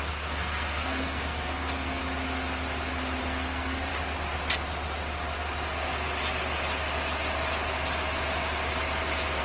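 Concrete mixer truck's diesel engine running with a steady low rumble. A single sharp click comes about halfway through, with a few light taps later.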